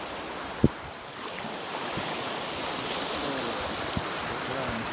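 Sea waves washing over a rocky shore, a steady rushing wash with some wind on the microphone. A single sharp click about a second in.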